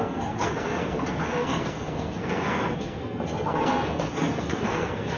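Automatic receiving and stacking machine running: a steady mechanical clatter from its conveyor and moving pick-and-place heads. It is broken by short hisses every second or so as the pneumatic suction heads grab and release the sheets.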